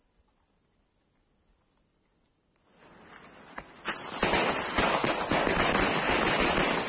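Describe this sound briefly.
A string of chitput firecrackers.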